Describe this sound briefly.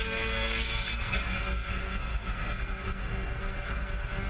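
Spec Miata race car's four-cylinder engine running at high revs under sustained throttle, heard from inside the stripped cabin, with a steady haze of wind and road noise. The engine pitch holds mostly steady, with small shifts a few times.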